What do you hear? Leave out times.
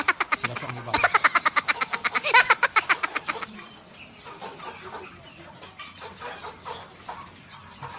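Hens clucking in a crowded poultry room.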